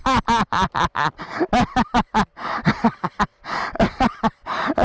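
A man laughing in quick, repeated bursts, several a second.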